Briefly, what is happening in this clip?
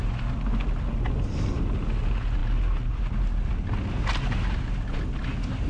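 Wind buffeting the microphone on a moving bicycle, with tyres rolling over a gravel dirt track: a heavy low rumble with a few sharp knocks from bumps.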